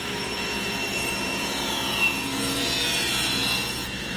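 SawStop table saw running with a steady whine as its blade rips a narrow board to width; about two seconds in, the pitch sags slightly and recovers as the blade takes the cut.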